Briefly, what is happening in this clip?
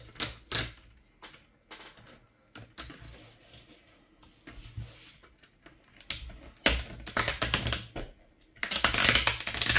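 Irregular clicks, taps and knocks of a Dell Latitude 3500 laptop being taken apart by hand: plastic casing and small parts clicking and knocking against each other and the work surface.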